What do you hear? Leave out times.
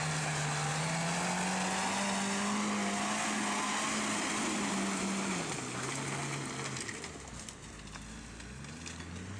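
Off-road 4x4 engine revving under load in deep mud.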